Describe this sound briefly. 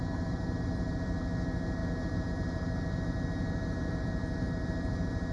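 Steady hum with several constant tones over a low rumble, unchanging throughout.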